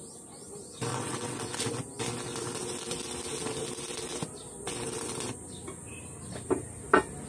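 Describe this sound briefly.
Stick (arc) welding on a steel pipe.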